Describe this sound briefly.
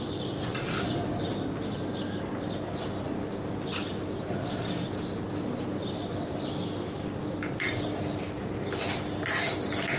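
A few light, sharp clinks and taps of a small spoon against a ceramic bowl and of small scoops on a wooden spice tray while a marinade is mixed, spread out over a steady low hum.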